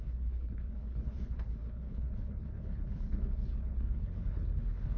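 Car running along with a steady low rumble of engine and road noise, with a few faint ticks over it.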